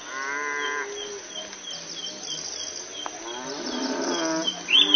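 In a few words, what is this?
animal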